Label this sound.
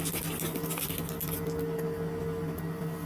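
clicks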